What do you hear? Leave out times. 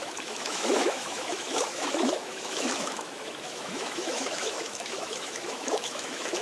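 Small waves lapping and splashing against the stones and edge of a lakeshore, an irregular run of soft splashes.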